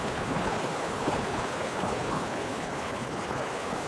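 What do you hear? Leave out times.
Ocean surf breaking, heard as a steady, even wash of noise.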